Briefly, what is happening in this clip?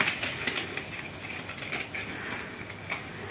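Panini trading-card packet torn open and the cards inside handled and flicked through: faint, irregular crinkling of the wrapper and many sharp clicks as the cards are sorted.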